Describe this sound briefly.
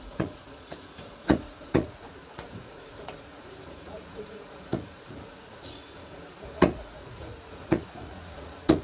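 Heavy meat cleaver chopping meat and bone on a round wooden chopping block.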